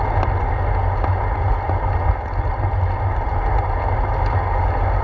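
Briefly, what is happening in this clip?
Steady wind rumble and road noise from a bicycle rolling over wet pavement, picked up by a handlebar-mounted GoPro, with a few small knocks from bumps in the road.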